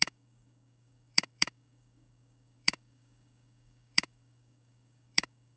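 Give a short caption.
Computer mouse button clicks.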